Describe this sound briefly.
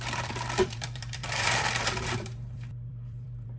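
Kitchen handling: scattered clicks, knocks and a couple of short rustling scrapes.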